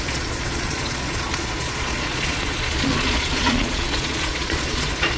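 Mutton karahi sizzling in a stainless-steel karahi over a gas flame: a steady hiss scattered with many small crackles. Its liquid has cooked off, so the meat is frying in its own oil.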